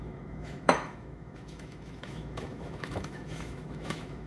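A white ceramic bowl set down on the counter with one sharp knock about half a second in. Then come lighter clicks and crinkles as stiff, dry rice paper sheets are handled and pulled from their plastic package.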